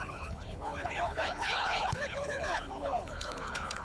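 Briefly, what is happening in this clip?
Voices of players and onlookers calling out and talking across an outdoor football pitch.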